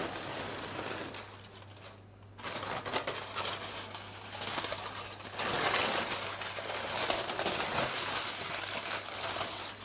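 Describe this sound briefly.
Aluminium foil crinkling and tearing as it is slit with a knife and peeled back off a roasting tray, along with the baking paper beneath it. The crackling comes in bursts with short pauses.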